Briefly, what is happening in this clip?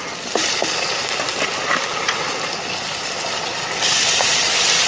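Chicken pieces sizzling in hot oil in an aluminium pot over a wood fire.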